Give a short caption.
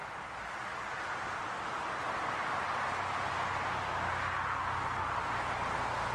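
Highway traffic with cars and trucks passing one after another.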